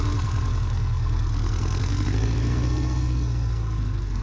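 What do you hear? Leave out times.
Cessna 140's four-cylinder air-cooled engine idling while the plane taxis, a steady low drone with even, rapid firing pulses.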